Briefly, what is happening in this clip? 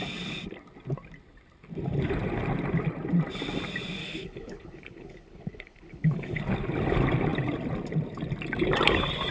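Scuba diver breathing through a regulator underwater.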